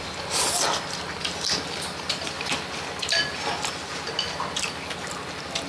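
People eating noodle soup: chopsticks clicking and scraping against ceramic bowls, with chewing and slurping. The small clicks come irregularly, with one sharper knock about one and a half seconds in.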